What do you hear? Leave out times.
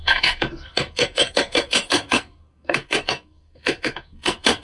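Hammer tapping a Lambretta gearbox end plate onto its bearing.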